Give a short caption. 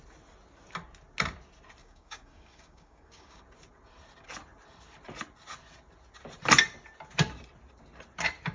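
Scattered knocks and clicks from handling a manual hot-foil stamping press, as its work table is cranked up under a polypropylene sheet.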